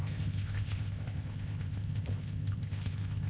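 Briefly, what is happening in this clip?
A steady low motor drone runs throughout. Scattered splashes and rustles come from a fishing net being hauled through water hyacinth.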